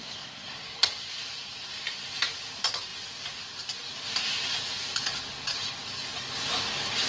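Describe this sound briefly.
Chicken pieces frying in a stainless steel wok, sizzling steadily while a spatula stirs and turns them. The sizzle swells in louder surges as the meat is turned, with sharp clicks and scrapes of the spatula against the wok.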